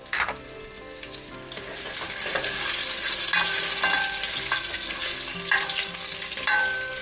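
Tempering of mustard, cumin, dry red chillies and garlic sizzling in hot oil in a nonstick pot, growing louder about two seconds in. A spatula stirs it, knocking against the pot several times in the second half with short ringing clicks.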